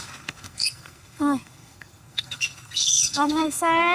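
Macaques calling: short high squeals, a brief pitched cry about one and a half seconds in, and a longer wavering cry that falls in pitch near the end.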